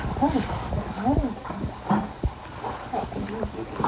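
A border collie puppy moving about on a quilted nylon blanket, with a few short rising-and-falling vocal sounds in the first second and a half and two sharp knocks around the two-second mark.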